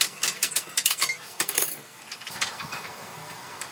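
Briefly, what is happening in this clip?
Rapid metallic clicking and clinking as a hand socket wrench is turned on the steel clamp bolts of a tyre rim.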